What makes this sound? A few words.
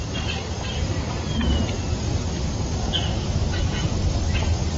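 forest ambience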